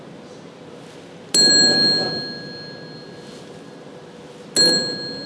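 Desk call bell struck twice, about three seconds apart, each ding ringing on and fading: rung as the cue in a follow-me routine.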